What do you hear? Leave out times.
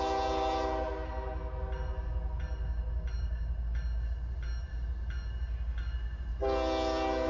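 An approaching Union Pacific diesel locomotive sounds its multi-chime air horn in four blasts, three long and a shorter fourth, over a steady low engine rumble that grows louder.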